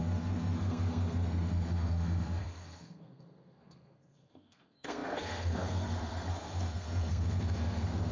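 1957 Ford Thunderbird's Y-block V8 running, then stopping about two and a half seconds in and dying away. About two seconds later it is restarted and catches at once, running again. The owner suspects it runs lean on its original carburettor parts and hears it coming and going.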